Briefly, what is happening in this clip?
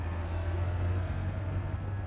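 Street traffic heard from above: steady road noise from passing cars.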